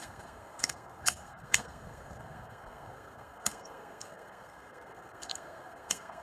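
Sharp woody clicks and snaps from hand work on a thin dead tree: about seven, spaced irregularly, the loudest two close together about a second and a half to one and a half seconds in.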